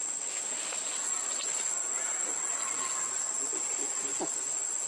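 Insects droning steadily at a single high pitch, with two short clicks, the sharper one about four and a half seconds in.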